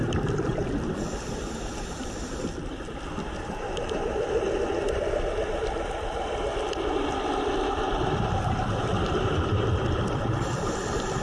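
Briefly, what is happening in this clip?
Scuba diver breathing through a regulator underwater.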